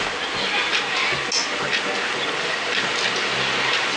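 Hands rubbing and breaking up freshly steamed couscous in a glazed earthenware dish: a faint rustle of grains with a few light clicks, the sharpest about one and a half seconds in.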